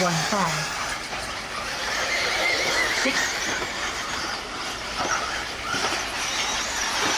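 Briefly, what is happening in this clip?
Several eighth-scale electric RC buggies racing on a dirt track, their electric motors giving overlapping high-pitched whines that rise and fall as they accelerate and brake.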